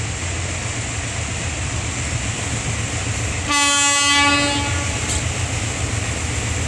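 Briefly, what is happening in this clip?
ALCO RSD-16 diesel locomotive approaching with a freight train: its engine rumbles steadily and grows louder as it nears.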